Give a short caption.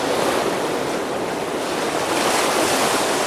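Small waves breaking and washing up a sandy beach.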